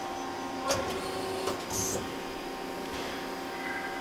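Nakamura-Tome TMC-18 CNC turning center running, a steady machine hum with a couple of sharp clicks and a short high hiss about two seconds in.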